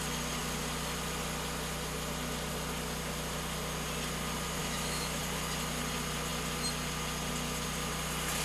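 Portable band sawmill's engine running steadily at an even speed, not cutting.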